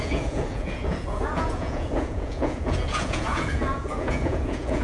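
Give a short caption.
Running sound of a Tobu 8000-series electric commuter train from inside the car: a steady low rumble with the wheels clicking over rail joints.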